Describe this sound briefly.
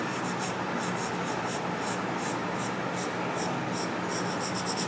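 Charcoal pencil scratching across paper in quick, short back-and-forth shading strokes.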